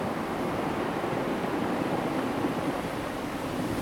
達仁鄉南田海岸, Taitung County - Sound of the waves
Close to the wave, Rolling stones
Zoom H2n MS+XY
Taitung County, Daren Township, 台26線